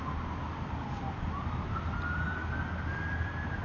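Emergency-vehicle siren on a slow wail: its single tone falls for the first second and a half, rises for about two seconds, and starts to fall again near the end, over a steady low rumble.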